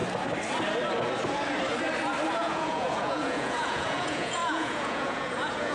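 Many overlapping, indistinct voices of a crowd talking and calling out in a large, echoing hall, with a few dull thuds.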